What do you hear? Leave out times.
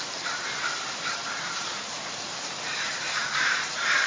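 Repeated short, harsh bird calls in bouts, with pauses between them, over a steady hiss.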